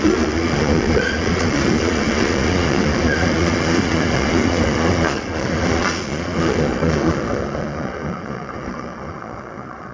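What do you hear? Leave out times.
Freight train of boxcar vans rolling past close by: a steady rumble of steel wheels on rail with irregular clacks over the rail joints.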